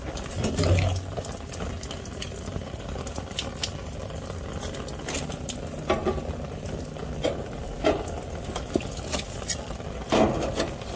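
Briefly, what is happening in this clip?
Hand work at an air-conditioner condenser's electrical side: scattered light clicks and knocks over a steady low rumble.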